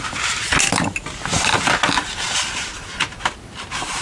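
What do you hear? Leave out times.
Scored cardstock being turned and folded along its score lines while a bone folder is rubbed along the creases to burnish them: irregular paper rustles, swishes and scrapes.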